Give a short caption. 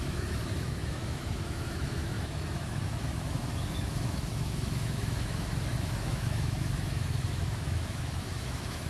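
A motor vehicle running steadily, with a continuous low rumble and no clear changes.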